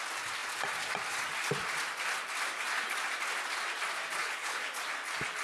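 Large hall audience applauding steadily. A few sharp knocks come about half a second in.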